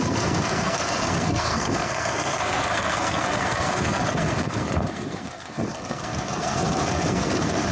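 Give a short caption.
A tractor engine running steadily at idle.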